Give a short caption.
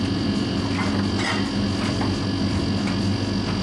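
Siemens front-loading washing machine running, its drum turning with a steady hum while the tumbling laundry knocks and clatters against the drum now and then.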